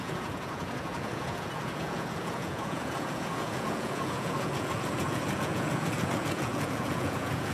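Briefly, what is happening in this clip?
O gauge model mixed freight train running along the layout's track: a steady rumble of wheels on rail that swells a little as the wagons pass.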